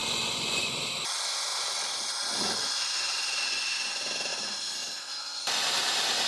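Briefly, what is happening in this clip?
Ryobi cordless drill spinning a wire wheel brush against a metal coolant pipe held in a vice, a steady motor whine under a harsh scratching, scrubbing off old grime and corrosion. It runs in several stretches with abrupt changes in level.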